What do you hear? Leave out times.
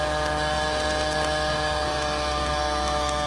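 Model aircraft's motor and propeller, heard from a camera mounted on the plane.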